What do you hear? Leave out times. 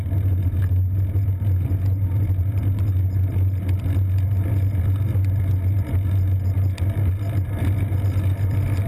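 Loud, steady low rumble of a bicycle rolling over wet pavement, with tyre noise and frame vibration carried straight into a GoPro Hero 2 mounted on the seat post.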